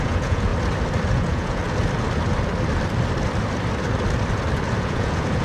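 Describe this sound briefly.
Steady heavy rain falling on a street and nearby surfaces.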